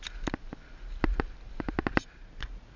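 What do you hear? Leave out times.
Walking through dry scrub on stony ground.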